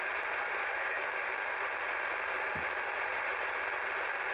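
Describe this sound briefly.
Steady hiss and static from a CB radio's speaker on an open channel, with nobody transmitting speech.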